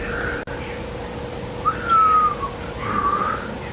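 A few soft whistled notes: the clearest, about two seconds in, slides downward, and a softer one follows a second later. A faint steady hum runs underneath.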